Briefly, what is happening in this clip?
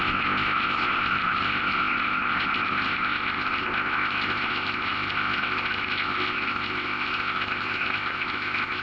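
ATV engine running steadily as the machine rides along, with a constant high hum over the motor noise.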